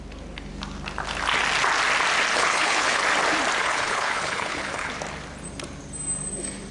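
Audience applauding: a few scattered claps build into dense applause about a second in, which fades out over the following few seconds, with a few last claps near the end.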